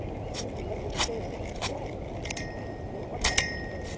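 Spinning reel and fishing tackle handled close up: a string of light clicks about every half second, with two sharper metallic clinks that ring briefly about two and a half and three and a half seconds in, over a steady low rush.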